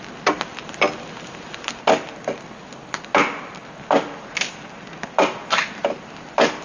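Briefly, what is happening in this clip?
A small wood campfire crackling, with a faint hiss and sharp irregular snaps.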